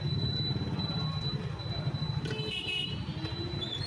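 Busy street noise: a steady low traffic rumble with a thin high whine running under it, and a short horn toot about two and a half seconds in.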